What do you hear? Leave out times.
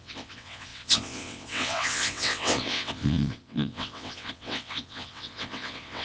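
Close-miked biting into and chewing of marinated grilled beef short ribs (LA galbi), with many small wet mouth clicks and smacks.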